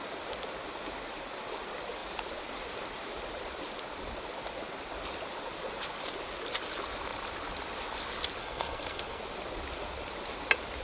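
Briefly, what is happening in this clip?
Steady rush of flowing water, with a few sharp clicks scattered through it.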